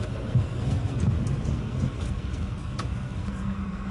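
Plastic tray table being unfolded out of an airliner seat's armrest: a couple of dull knocks and a sharp click over the steady hum of the Boeing 777-300ER cabin.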